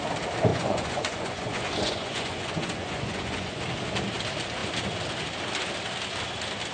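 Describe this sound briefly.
Steady heavy rain falling, with many close raindrop hits.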